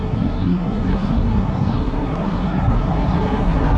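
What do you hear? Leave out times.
Street traffic sound.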